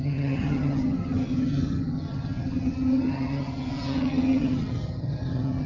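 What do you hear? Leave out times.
Electric motor and propeller of an E-flite Night Radian 2.0 m RC motor glider buzzing in flight.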